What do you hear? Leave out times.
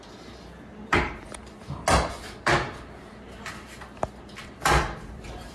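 Plastic clicks and knocks of a 120 mm computer fan being handled and pressed down by hand onto plastic push pins in a fan grill.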